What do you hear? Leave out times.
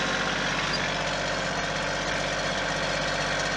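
Compact tractor engine running steadily as its front loader handles a log.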